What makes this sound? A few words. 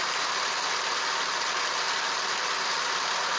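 combine harvester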